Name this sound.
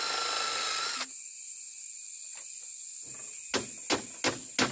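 hammering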